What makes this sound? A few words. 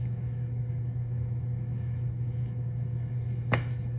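room hum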